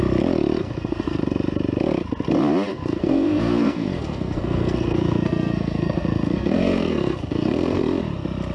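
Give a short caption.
Dirt bike engine revving up and down over and over as the bike is ridden on a rough woods track.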